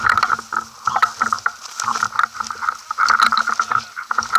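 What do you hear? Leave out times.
Footsteps through tall grass.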